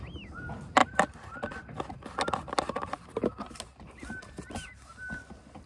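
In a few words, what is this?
camera handling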